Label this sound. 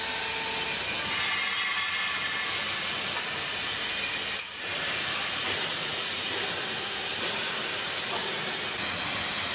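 hydraulic baler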